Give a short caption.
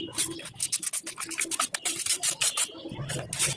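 Stiff bristles of a chain-cleaning brush scrubbing a motorcycle chain cover soaked in diesel, in quick repeated back-and-forth strokes, wet and scratchy.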